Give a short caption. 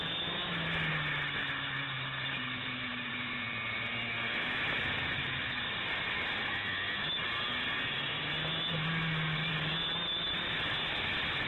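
Kart engine heard onboard at close range, revving up and falling back again and again as the kart accelerates out of the bends and lifts for the next ones.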